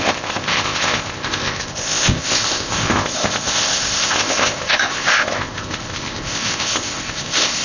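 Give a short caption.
Plastic garbage bags and blister-packaged water faucets crinkling and rustling as hands rummage through them.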